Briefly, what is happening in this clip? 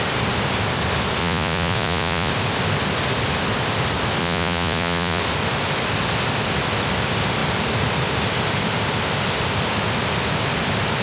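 Waterfall in full flow crashing down granite rock into the pool below: a steady, loud rush of white water.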